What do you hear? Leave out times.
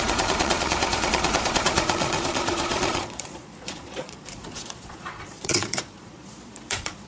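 Domestic electric sewing machine stitching a seam through cotton fabric.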